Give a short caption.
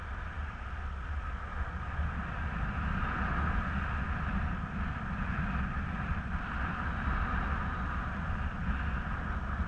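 Airflow buffeting the microphone during paraglider flight.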